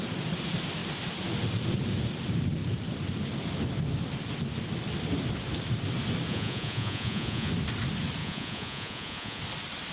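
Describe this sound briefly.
Steady heavy rain falls throughout.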